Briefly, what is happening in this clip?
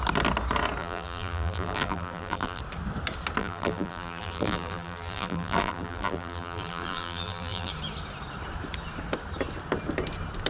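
Irregular clicks and knocks of metal fishing pliers and a lure's treble hooks against a plastic kayak while a hooked fish is being unhooked, over steady water noise.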